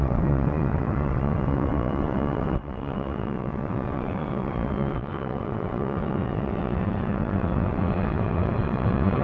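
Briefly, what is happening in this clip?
Jet airliner engines running as aircraft taxi and roll along the runway: a steady roar with whining tones that slide down and up in pitch as the jets pass.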